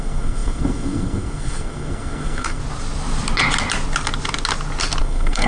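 Hands handling small erasers and a plastic-bagged eraser pack on a tabletop: a soft rustle, then a few light clicks and taps, most of them bunched together a little past the middle.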